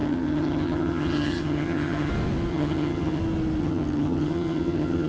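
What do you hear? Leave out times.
Honda CBR600RR inline-four engine heard from the rider's seat while riding, its pitch climbing and dropping back several times with throttle and gear changes. Wind rushes over the microphone underneath.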